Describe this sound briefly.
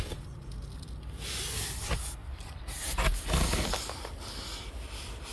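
Handling noise: scrapes, rustles and a few dull knocks over a low rumble.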